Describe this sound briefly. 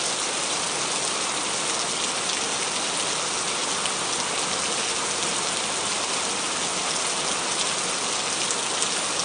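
Steady rain: an even hiss of many falling drops, unchanging in level throughout.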